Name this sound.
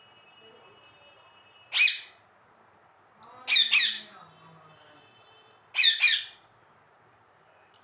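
parakeet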